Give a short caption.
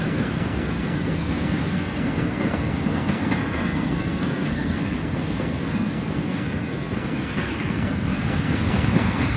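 Intermodal freight train's cars rolling past at track speed.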